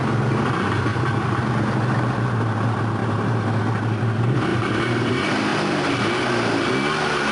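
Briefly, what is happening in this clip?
1991 Polaris Indy 650 snowmobile's three-cylinder two-stroke engine, fitted with triple pipes, running at a steady, slightly low idle; noisy.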